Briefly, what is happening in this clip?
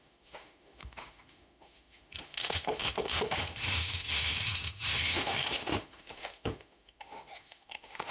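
A Tomica die-cast Mitsubishi Outlander PHEV toy car handled and pushed along a wooden tabletop.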